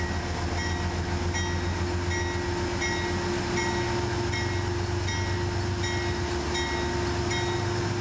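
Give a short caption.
Metro-North P32AC-DM diesel locomotive running as it creeps along the platform.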